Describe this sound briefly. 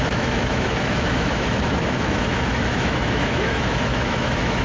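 Steady rumble of a large truck's engine idling.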